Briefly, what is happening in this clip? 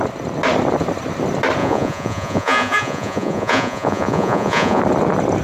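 Construction machinery, an excavator and a concrete mixer truck, running steadily.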